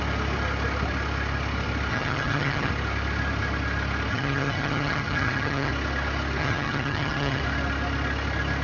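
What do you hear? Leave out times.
Passenger boat's engine running steadily at cruising speed, a constant low drone, with water rushing and splashing along the moving hull.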